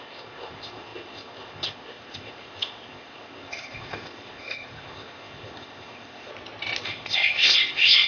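Fried papad (papadum) being crumbled by hand over a plate of rice and dal, a loud crisp crackling for about a second and a half near the end. Before it come faint clicks and rustles of fingers mixing rice.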